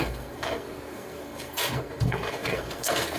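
Handling noise as the soldering station's mains power cord and its packaging are picked up and handled: irregular light knocks and clicks, more of them near the end.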